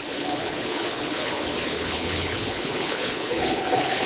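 Chalkboard duster rubbing across a chalkboard in quick back-and-forth strokes, wiping the board clean.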